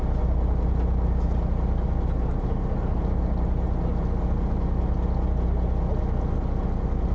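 Fishing boat's engine running steadily with an even low hum.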